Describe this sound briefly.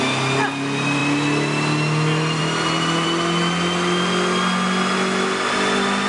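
Mazdaspeed Miata's turbocharged 1.8-litre four-cylinder run hard on a chassis dyno.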